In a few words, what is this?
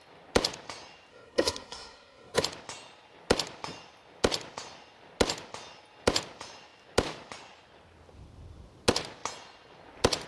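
rifle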